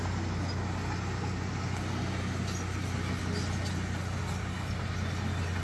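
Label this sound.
diesel engine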